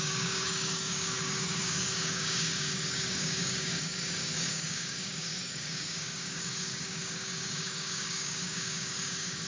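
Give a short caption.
Marine One, a Sikorsky VH-3D Sea King helicopter, running on the ground with its twin turbine engines.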